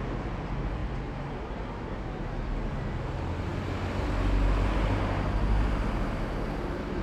berlin: wildenbruchstraße - the city, the country & me: in front of spanish restaurant
in front of spanish restaurant "maria mulata"
World Listening Day, WLD
the city, the country & me: july 18, 2010